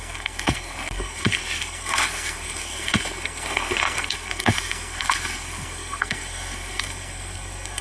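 A bamboo pole jabbed and scraped into dry, hard soil while digging out a burrow: about eight sharp, irregularly spaced knocks with scraping and crumbling earth between them, going quiet near the end.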